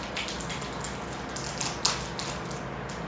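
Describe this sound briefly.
A child eating at a table: irregular small clicks and crackles from handling food, over a steady low room hum.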